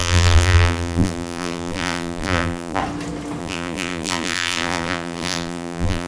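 A door thudding shut, then a series of metallic clicks and short rattles as a door chain lock is slid into its track and fastened.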